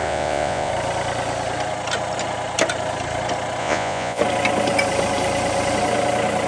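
Yanmar ViO30 mini excavator's diesel engine running steadily under a working operator, with a steady whine over the engine hum. A few sharp knocks come as the arm and bucket are moved.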